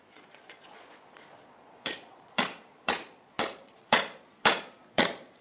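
A khukuri chopping into hard wood: sharp, evenly spaced chops begin about two seconds in and come about twice a second, eight strikes in all. The blade is biting and cutting into the wood rather than smashing it.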